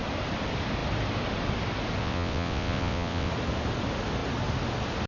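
Water from a small waterfall pouring over a low stone wall: a steady, even rush. It cuts off abruptly about four and a half seconds in, and a low rumble follows.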